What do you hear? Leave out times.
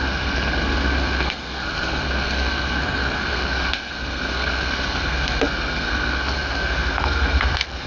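Steady hum with a faint high whine, broken by a few sharp clicks as a test lead is pressed against a multimeter's 20 A jack to measure current.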